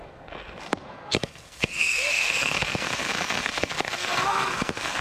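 Fireworks being set off: a few sharp, separate bangs, then from about two seconds in a loud, continuous crackle and hiss of sparks with a brief high whistle.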